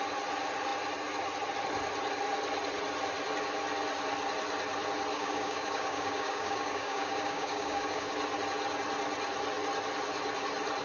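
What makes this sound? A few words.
lathe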